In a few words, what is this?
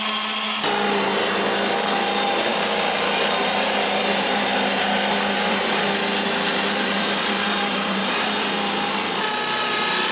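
electric motor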